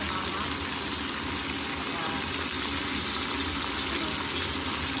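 Vegetables sizzling steadily in hot oil in a pan during stir-frying, a continuous even hiss.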